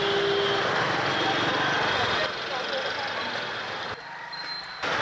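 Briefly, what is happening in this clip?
City street traffic.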